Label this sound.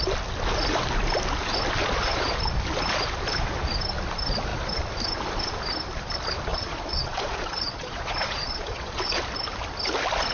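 water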